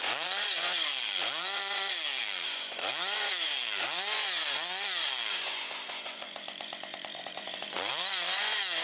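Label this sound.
chainsaw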